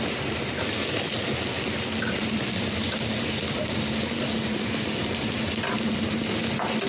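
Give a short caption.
Thin pork loin chops sizzling steadily on a grill over high heat, with a few sharp clicks along the way.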